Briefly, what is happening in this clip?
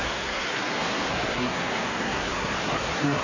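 A waterfall in a narrow rock canyon rushing steadily close to the microphone: an even, continuous rush of falling water.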